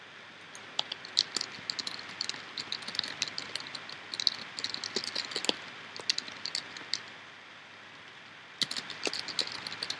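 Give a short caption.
Typing on a computer keyboard.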